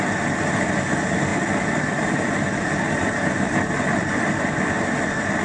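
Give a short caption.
Homemade pressurized gasoline torch, built to fire a model boat's steam boiler, burning at full output: a steady rushing flame noise with a high whistle running through it.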